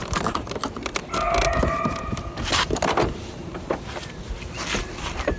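Plastic car door trim pieces being pressed and snapped back into place, a run of light clicks and taps. A brief steady whine about one and a half seconds in.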